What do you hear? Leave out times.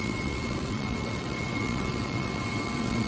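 Hydraulic scrap metal baler's power unit running steadily: a continuous machine hum with a thin high whine over it.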